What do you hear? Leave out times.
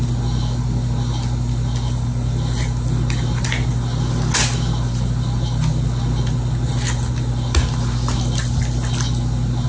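Kitchen scissors snipping through raw chicken thighs: scattered short snips and clicks, with soft wet handling of the meat. A steady low hum runs underneath.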